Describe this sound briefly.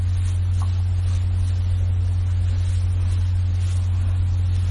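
Steady low electrical hum with faint background hiss, unchanging throughout; no voices.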